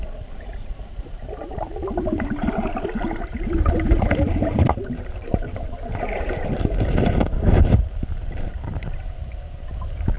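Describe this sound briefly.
Muffled underwater sound picked up by a GoPro inside its waterproof housing as the snorkeler moves it through the water: a low, uneven swirling rumble with several knocks.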